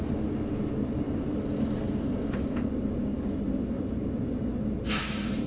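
Class 842 diesel railcar running with a steady drone heard from the driver's cab, then about five seconds in a short, loud hiss of compressed air from the air brakes as it draws into a station platform.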